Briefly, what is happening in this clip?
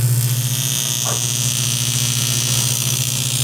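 TIG welding arc hissing and buzzing steadily over a constant low hum.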